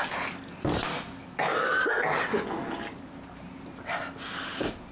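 A young woman coughing in a few short fits over the first three seconds, her throat irritated by very spicy food.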